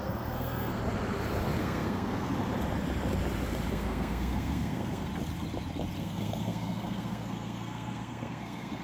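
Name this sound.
vehicle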